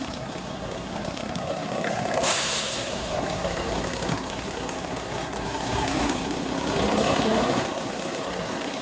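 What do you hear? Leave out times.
Several CSX diesel locomotives rumbling past at low speed, their engines running steadily.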